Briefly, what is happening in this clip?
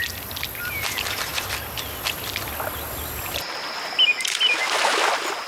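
Wetland ambience: scattered short bird chirps and light water splashes over a low steady hum.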